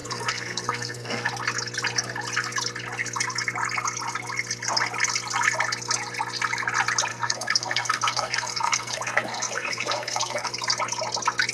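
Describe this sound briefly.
Water trickling and splashing steadily, like a small water feature running, over a steady low hum.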